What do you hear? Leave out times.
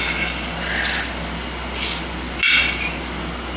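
A wooden spoon scooping dry rolled oats out of a glass jar: a soft rustle of oats.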